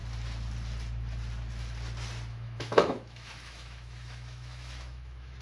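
Plastic bubble-wrap packing being handled and rustled, with one sharp knock a little past halfway, over a steady low hum.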